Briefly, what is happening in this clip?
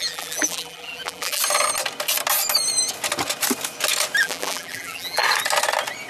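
Cardboard box and plastic packing of an inkjet printer being handled and pulled apart: irregular rustling, scraping and knocking, with a few short squeaks.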